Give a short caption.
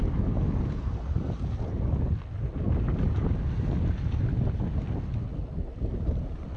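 Wind buffeting the microphone of a mountain bike's point-of-view camera on a fast descent, over the rumble of tyres on dry dirt and rock singletrack. Frequent sharp clatters and knocks run through it as the bike rattles over bumps.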